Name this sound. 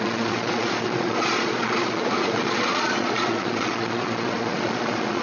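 forklift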